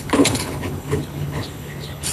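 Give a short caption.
Aerosol spray paint can (Ford blue engine paint) being shaken.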